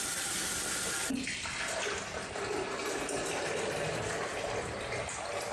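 Kitchen faucet running into a glass coffee carafe, shut off sharply about a second in. Then water is poured from the carafe into the reservoir of a drip coffee maker, quieter and uneven.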